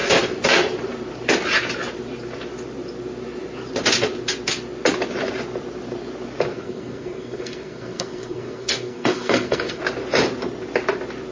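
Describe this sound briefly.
A serving spoon knocking and scraping against a bowl as food is scooped out onto aluminum foil, in scattered clacks over a faint steady hum.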